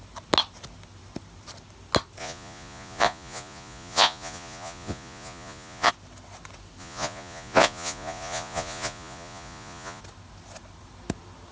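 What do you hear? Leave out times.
Silicone push-pop fidget ball squeezed by hand.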